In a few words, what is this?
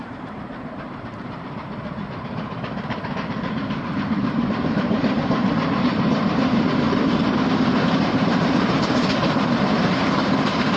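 steam train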